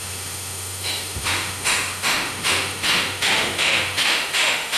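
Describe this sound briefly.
Paint sprayer hissing steadily over a low hum as finish is sprayed onto a wood floor.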